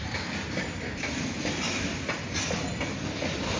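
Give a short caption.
Covered goods wagons of a freight train rolling past, steel wheels on the rails making a steady rumble with faint clicks, growing a little louder.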